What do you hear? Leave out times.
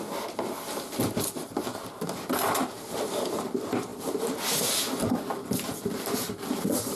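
Cardboard shipping carton rustling, with irregular knocks and scrapes, as a large shrink-wrapped board-game box is lifted out of it and set down on a wooden table.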